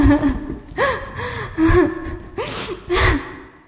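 Human crying: a string of breathy sobbing wails, each rising and falling in pitch over about half a second. They repeat about every half second to a second and stop abruptly at the end.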